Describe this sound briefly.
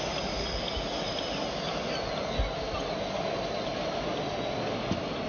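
Steady running noise of radio-controlled model trucks over the hum of a busy exhibition hall.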